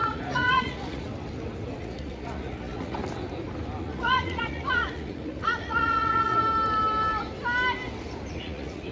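A drill commander's high voice calling drawn-out parade commands: a long held note closed by short calls just after the start, then short calls about four and a half seconds in followed by another long held note, over steady low outdoor background noise.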